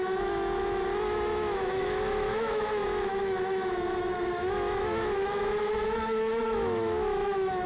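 Electric motors and propellers of a small FPV drone, heard through its onboard camera: a loud, steady whine whose pitch wavers up and down, dipping briefly about six and a half seconds in.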